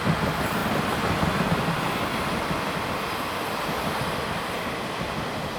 Sec., Dongmen Rd., East Dist., Tainan City - Train traveling through
Next to the railway, Traffic sound, Train traveling through
Zoom H2n MS+XY